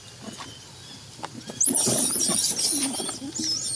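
High-pitched, wavering chirping calls, loud and close, starting about two seconds in and going on in a run of squeaks; before them, a few faint clicks.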